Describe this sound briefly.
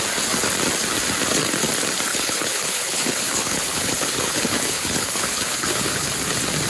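Heavy rain pouring onto a wet paved alley.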